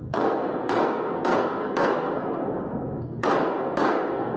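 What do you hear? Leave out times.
Glock 34 9mm pistol fired in four quick strings of about four to eight shots each, separated by short pauses, every shot trailing off in long indoor-range reverberation.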